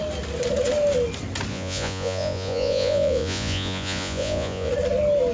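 A bird cooing three times, about every two seconds: each call a short rising note running into a quick warble that drops away at the end.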